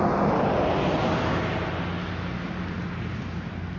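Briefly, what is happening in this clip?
Road vehicles passing.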